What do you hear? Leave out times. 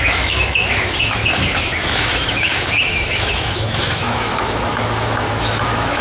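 Small birds chirping in short, scattered calls, with sharp crackles of dry leaves and twigs underfoot as someone moves through undergrowth.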